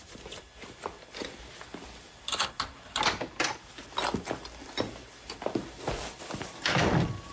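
Footsteps and scattered knocks and clatters of people moving through a small room, growing busier partway through, with a heavier thump near the end.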